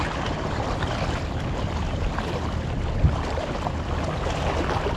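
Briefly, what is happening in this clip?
Small waves lapping and splashing against shoreline rocks, with wind on the microphone and a few brief knocks.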